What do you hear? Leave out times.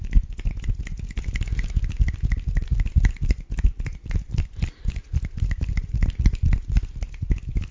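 ASMR hand sounds made right at the microphone: hands moving and rubbing in a fast, irregular run of soft clicks and rustles.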